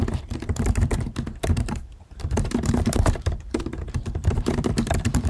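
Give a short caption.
Typing on a computer keyboard: runs of rapid key clicks broken by short pauses, with a few louder single key strikes.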